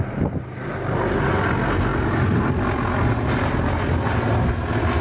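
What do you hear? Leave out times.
Canadair amphibious water bomber flying low, its two engines and propellers droning loudly with a steady pitched hum, as it skims the water surface to scoop up a load. The drone's tone shifts abruptly a few times.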